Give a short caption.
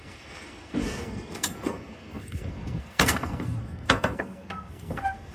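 Metal clanks and knocks from a semi-trailer's rear swing doors and lock-rod handles being handled, over a steady low rumble. The knocks come irregularly.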